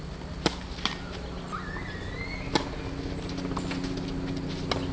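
Tennis ball struck by rackets and bouncing on a hard court during a doubles point: four sharp pocks spaced irregularly, the first, the serve, the loudest.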